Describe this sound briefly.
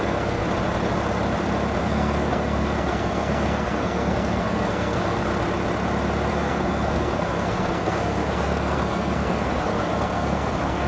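1961 Farmall 504 tractor engine idling steadily.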